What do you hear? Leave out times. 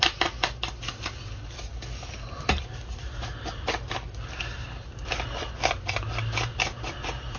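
Ink dauber dabbing ink onto the edges of a paper tag: a run of quick, uneven taps, a couple of them louder.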